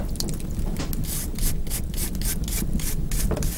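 A black truffle being scraped and rubbed by hand: quick, rhythmic scratchy strokes, about four a second.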